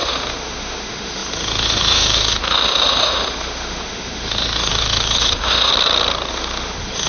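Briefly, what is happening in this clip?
Tabby cat purring steadily and close.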